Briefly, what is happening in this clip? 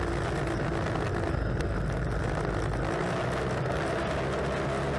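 Racing outboard engine on a tunnel-hull race boat running hard at high revs, heard onboard, with its pitch wavering up and down. Wind and water rush loudly past the boat throughout.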